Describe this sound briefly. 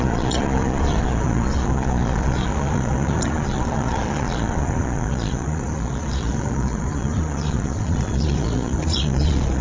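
Sparrows chirping: scattered short, high chirps over a steady low background rumble.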